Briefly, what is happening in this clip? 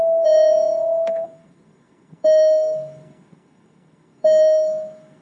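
Alfa Romeo Giulia Quadrifoglio's instrument-cluster warning chime: a couple of clicks.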